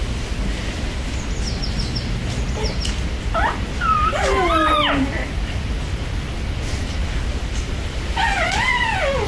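Very young Shiba Inu puppy whimpering faintly while being handled for early neurological stimulation exercises: a cluster of thin, wavering squeaky whines about four seconds in, and another wavering whine a little after eight seconds.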